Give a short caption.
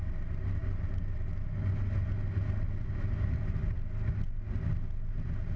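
Car engine running steadily, with road and air noise, picked up by a camera mounted outside on the bonnet.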